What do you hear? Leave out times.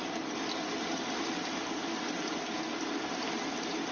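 Batter-coated jackfruit pieces frying in hot oil in a pan: a steady, even sizzle.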